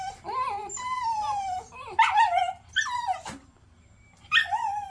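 Small dog whining in a string of about six high whines that mostly fall in pitch, with a short lull after the middle: the eager whining of a dog that wants to go chase rabbits.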